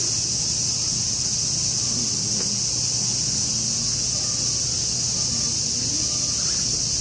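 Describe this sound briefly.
Cicadas shrilling in a steady, unbroken high-pitched summer chorus.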